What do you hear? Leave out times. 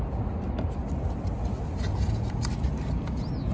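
Small cardboard headlight-bulb boxes and their paper inserts being handled and opened, giving a few light clicks and rustles over a steady low outdoor rumble.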